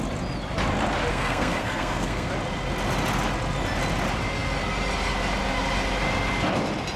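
Garbage truck's diesel engine running with its hydraulic crane working as an underground waste container is lowered back into its shaft. A faint steady high whine runs through it, with a few clanks about a second in and near the end.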